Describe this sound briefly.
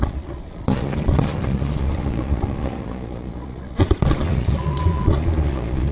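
Aerial firework shells being launched and bursting.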